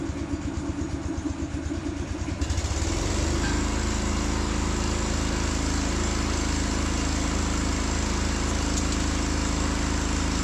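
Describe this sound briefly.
A loud motor running steadily.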